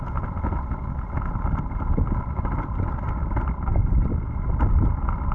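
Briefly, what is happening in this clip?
Wind buffeting the microphone over the rumble of a tyre rolling on wet road and cobblestones, with a steady high whine underneath and a few sharp clicks.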